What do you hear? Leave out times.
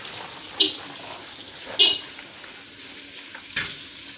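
Water jet from a hose spraying onto a JCB 3CX backhoe loader's tyres and bodywork: a steady hiss, with a few sharp knocks.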